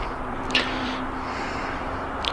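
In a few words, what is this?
ambient noise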